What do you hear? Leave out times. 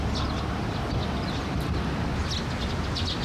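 Small birds chirping.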